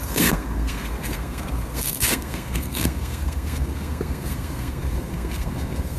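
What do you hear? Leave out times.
Foam mattress foam torn apart by hand: about a dozen short, irregular rips.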